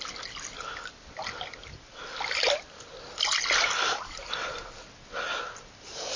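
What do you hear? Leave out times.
Water splashing and sloshing in irregular bursts as a catfish held in a metal fish grip is dipped and swished in shallow water to rinse it.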